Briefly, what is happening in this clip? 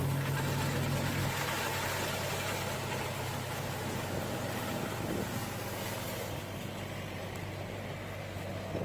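Kubota mini excavator's diesel engine running steadily under load while its hydraulic mulcher mower head spins and cuts through tall grass.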